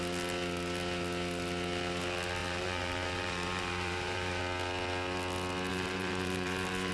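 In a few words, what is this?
model airplane engine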